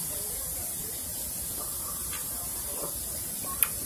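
Steady high-pitched hiss that starts abruptly and holds level, with a single click near the end.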